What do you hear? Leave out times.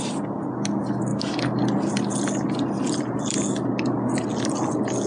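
Handling noise on a phone's microphone: fabric and fingers rubbing and knocking against it.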